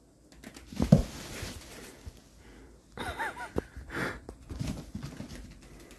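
Two puppies play-fighting: a heavy thump about a second in, then short, high, arching yips around three and four seconds in, among the scuffle of paws and bodies on bedding.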